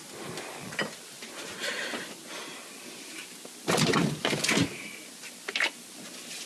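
Refrigerator door and the cartons and bottles inside it being handled: a few faint clicks, then a quick cluster of knocks and rattles about four seconds in and one more click a second later.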